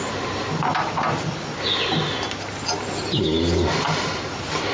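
Light metallic clicks and taps as a steel disc is handled and nudged into place in a lathe chuck. A brief low hum comes a little past halfway, and there are faint high chirps.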